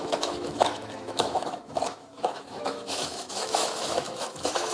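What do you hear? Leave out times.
Hands opening a cardboard box by hand: the flap is peeled and pulled open with a run of sharp clicks and scrapes.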